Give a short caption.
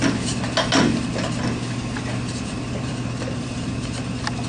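A turned wooden plate being twisted loose from a keyed lathe chuck, with the chuck key braced on the tool rest so the jaws open instead of the chuck unscrewing: a handful of scattered metal-and-wood clicks and knocks over a steady low hum.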